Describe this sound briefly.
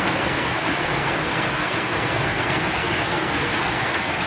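A steady rushing hiss with a few faint clicks of a fork on a plate.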